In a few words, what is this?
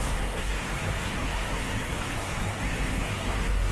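background noise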